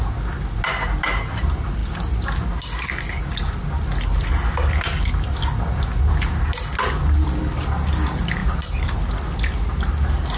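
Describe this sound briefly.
A spoon stirring raw chicken pieces through a thick yogurt and spice marinade in a glass bowl: wet squelching, with scattered clicks and scrapes of the spoon against the glass.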